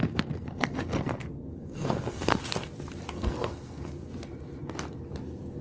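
Trail mix of peanuts, raisins and candy-coated chocolates poured into a stemmed glass dessert cup, the pieces clicking and rattling against the glass for about three seconds, then only a few scattered clicks.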